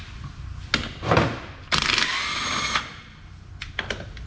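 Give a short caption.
A cordless power tool spinning bolts out of a transfer case.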